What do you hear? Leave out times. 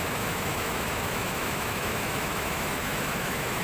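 Steady rush of a waterfall: an even, unbroken roar of falling water.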